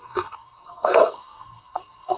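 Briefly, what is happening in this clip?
Steel ladle stirring and scraping a simmering masala in an aluminium pot, with a few knocks against the pot. The strokes come separately.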